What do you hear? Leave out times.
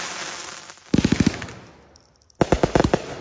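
Consumer firework cake firing.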